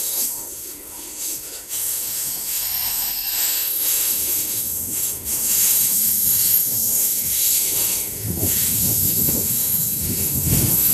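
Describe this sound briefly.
Loaded coal cars of a slow freight train rolling past, steel wheels on the rails giving a steady high hiss with thin squeals.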